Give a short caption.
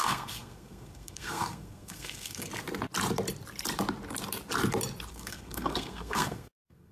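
Hands squeezing and kneading slime: a run of wet squishes and crackling pops.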